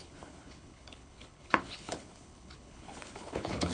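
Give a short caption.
Handling noise of a suede leather tool roll being folded and rolled up on a wooden table.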